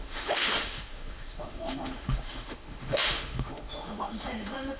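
Golf balls struck off a driving-range mat: two sharp cracks of club on ball, about two and a half seconds apart, and a third at the very end.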